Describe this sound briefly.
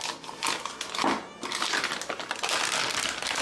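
Plastic piping bag crinkling as it is handled.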